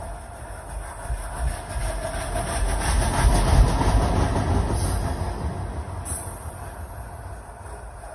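Loaded coal hopper cars of a freight train rolling past, a steady rumble of steel wheels on the rails that swells about halfway through and then eases off.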